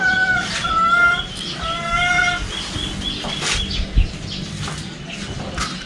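A chicken calling in a few short, drawn-out calls in the first half, with a repeating high chirping and a few sharp clicks later on.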